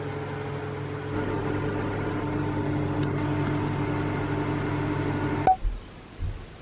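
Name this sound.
kitchen appliance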